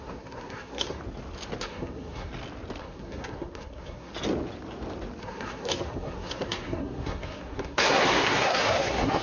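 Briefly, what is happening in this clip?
Advancing lava flow front, its cooling crust cracking and breaking up with scattered sharp glassy cracks and clinks over a low rumbling noise.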